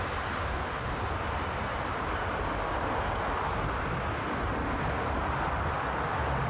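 Steady road traffic: vehicle engines running with a continuous low hum under the hiss of tyres on the road.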